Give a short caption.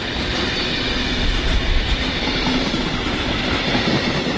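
Freight train of wagons rolling past at speed, its wheels clattering steadily over the rails.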